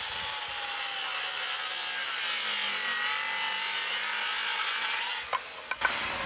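Porter-Cable corded circular saw ripping a long taper through a pine board, a steady cutting noise that drops away about five seconds in, followed by two sharp knocks.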